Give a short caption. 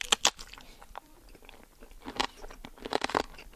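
Close-up eating of crispy fried pork: sharp crunches in quick succession as it is bitten and chewed.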